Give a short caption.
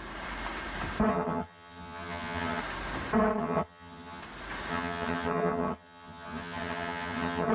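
Rug-material layer welding machine running in a regular cycle.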